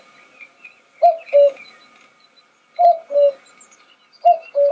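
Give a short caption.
Common cuckoo calling its two-note "cuck-oo".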